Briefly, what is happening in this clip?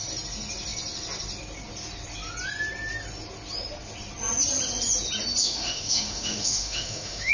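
Sanger birds singing.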